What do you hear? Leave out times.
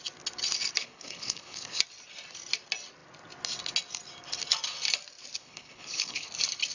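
Metal spatula clinking and scraping in a pan as food is stirred, a quick irregular run of small metallic clicks.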